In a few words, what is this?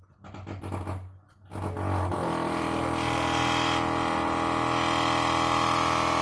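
machine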